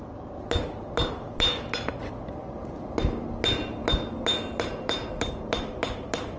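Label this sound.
hammer on anvil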